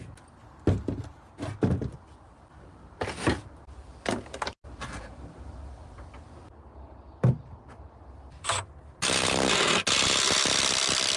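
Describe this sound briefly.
Clicks and knocks of a plastic bit case being opened.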